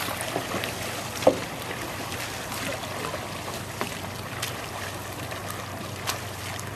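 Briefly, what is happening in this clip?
Dragon boat paddles splashing and stroking through the water, fading as the boat pulls away, with a few sharp knocks.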